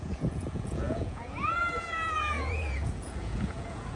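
A single drawn-out, high-pitched cry about one and a half seconds in, rising at first and then slowly falling, lasting just over a second.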